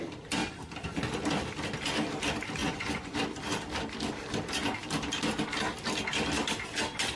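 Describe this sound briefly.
Irregular clicks, knocks and rattles of a Phillips screwdriver working at screws and the blue plastic expansion-card retention bracket inside a computer's steel tower case.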